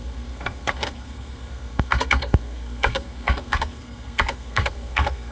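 Keystrokes on a Tandy Model 102 portable computer's keyboard: separate clicks at an uneven pace, with a quick run of strokes a little past one and a half seconds in.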